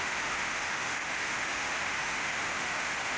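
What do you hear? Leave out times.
Heavy rain pouring onto a paved street, a steady dense hiss.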